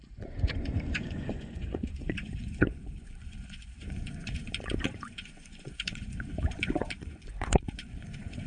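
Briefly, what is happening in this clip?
Underwater water noise as a freediver descends.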